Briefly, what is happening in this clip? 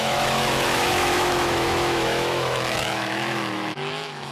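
Modified mud-bog trucks' engines revving hard as they churn through deep mud, the pitch climbing and falling again and again as the throttle is worked.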